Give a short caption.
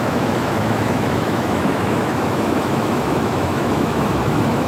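Fast, rocky mountain river rushing over its rapids: a steady, even rush of white water.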